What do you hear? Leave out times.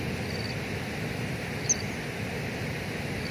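Steady open-air background.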